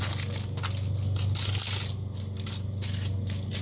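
Plastic wrapping on a CD being crinkled and torn open, in irregular scratchy strokes that are loudest about one and a half seconds in, over a steady low hum.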